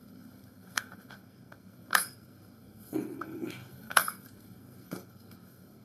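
Several sharp clicks and taps, the loudest about two seconds in, as a hand works open the battery compartment of a battery-powered plush toy dog.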